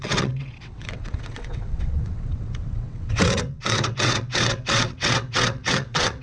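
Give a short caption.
Cordless power driver on bolts in a car's engine bay, run in short trigger bursts.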